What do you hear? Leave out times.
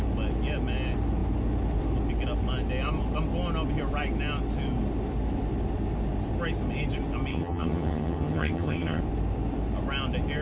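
Steady road and engine noise inside a car cabin at highway speed, with a man's voice talking over it.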